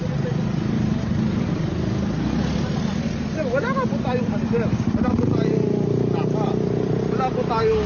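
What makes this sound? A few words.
traffic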